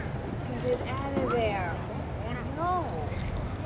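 Distant voices of players and spectators shouting and calling across a soccer field, in short scattered calls over a low outdoor background.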